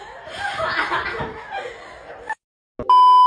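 A voice from a short video clip that cuts off abruptly about two and a half seconds in. After a brief silence comes a single short, high beep, and a man's voice starts loudly near the end.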